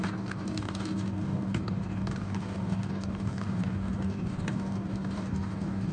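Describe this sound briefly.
Scattered light clicks and taps of utensils at a crepe counter.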